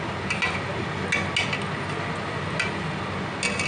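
Steel spoon clinking against the inside of an aluminium pressure cooker as the pressure-cooked beef is stirred, about eight irregular clinks with the loudest in the first two seconds, over a faint steady hum.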